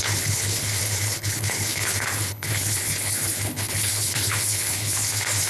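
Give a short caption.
Green chillies sizzling in hot, foaming fat in a nonstick frying pan.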